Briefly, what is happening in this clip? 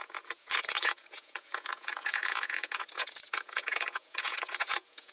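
Irregular clicks, rattles and scrapes of one-handed bar clamps and plywood pieces being handled on a wooden workbench.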